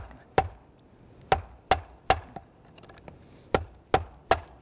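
An axe being batoned through a log section: a baton knocks sharply on the back of the axe head about ten times in uneven groups, each knock with a brief ring, driving the bit down to split the log lengthwise into a plank.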